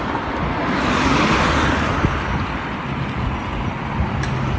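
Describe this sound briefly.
Street traffic.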